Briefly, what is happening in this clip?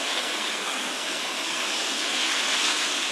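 Heavy ocean surf: large waves breaking and churning into white water, a continuous rushing wash that swells as each wave crashes.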